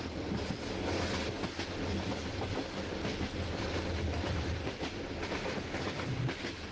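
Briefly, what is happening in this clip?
Passenger coach running on jointed track, heard through an open window: steady rumble and hiss of the bogies with rail-joint clicks throughout.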